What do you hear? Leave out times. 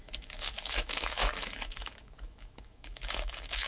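Foil wrappers of Panini Elite Extra Edition baseball card packs crinkling and tearing as packs are ripped open, with the cards inside shuffled and flipped through by hand.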